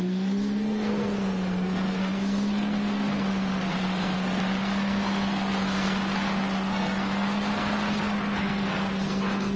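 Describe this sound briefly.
Yamaha Sidewinder snowmobile's turbocharged three-cylinder four-stroke engine under hard acceleration.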